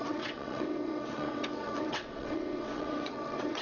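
Hydraulic forging press squeezing red-hot steel: a steady hum that cuts in and out about once a second as the dies press, with sharp clicks scattered through it.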